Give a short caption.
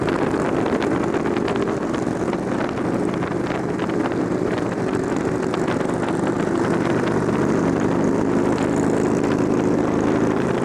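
Touring motorcycle's engine running at freeway speed with wind rush over the microphone.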